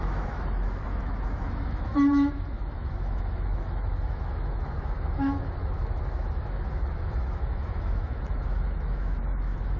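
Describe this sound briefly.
Steady low rumble of idling trucks and traffic in a truck stop lot.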